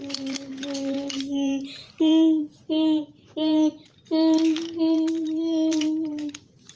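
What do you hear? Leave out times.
A toy train clicking and rattling as it rolls along wooden track, in three spells.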